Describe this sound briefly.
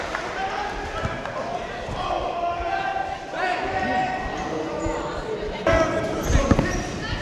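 Basketball being dribbled on a gym floor, bouncing repeatedly.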